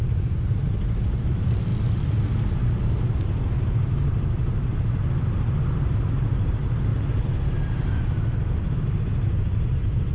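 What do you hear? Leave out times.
Steady low rumble of a moving road vehicle, even and unbroken.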